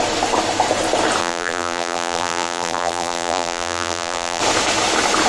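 Chandrakala pastries frying in hot fat in a steel kadhai on a low flame: a steady sizzle with many small crackles and pops.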